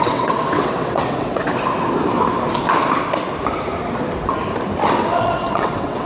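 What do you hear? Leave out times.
Pickleball rally.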